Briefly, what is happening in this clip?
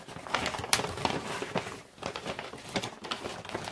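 Paper and thin cardboard packaging rustling and crinkling as a mail box is opened by hand, with irregular small crackles and taps.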